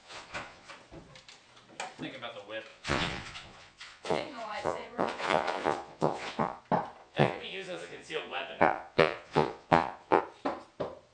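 Indistinct voices talking, then a quick even run of thumps, about three a second, over the last three seconds.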